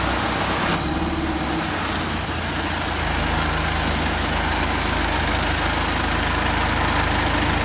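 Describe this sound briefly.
John Deere 410E backhoe's four-cylinder 4045T diesel engine running, its speed stepping up and down several times.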